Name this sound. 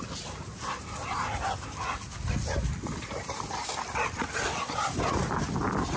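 dog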